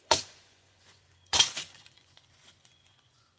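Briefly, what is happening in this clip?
Three sharp chopping strikes of a Cold Steel Warrior Series katana cleaving green sapling branches.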